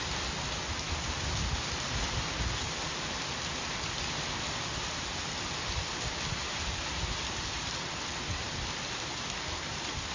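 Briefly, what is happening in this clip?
Steady rain falling.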